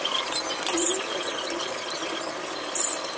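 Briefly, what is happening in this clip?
Scattered light clicks and taps of a laptop's plastic bottom cover being handled and fitted back on.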